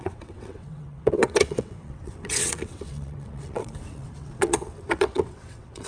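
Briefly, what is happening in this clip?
Ratchet and socket clicking and metal tools clinking as two 10 mm bolts are run in and tightened on a plastic timing-belt cover, with scattered clicks, a quick run of clicks and a couple of brief rasps.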